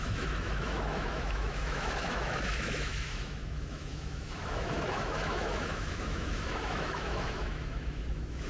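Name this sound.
ocean waves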